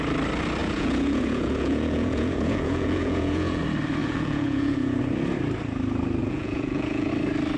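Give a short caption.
Enduro motorcycle engine running as the bike is ridden slowly round a dirt motocross track.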